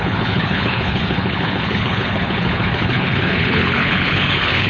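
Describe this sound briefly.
Steady outdoor traffic noise.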